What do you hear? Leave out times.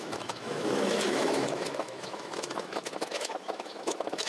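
Irregular clicks, taps and light metal knocks from hands taking apart a mini home theater's sheet-metal casing and handling its wiring.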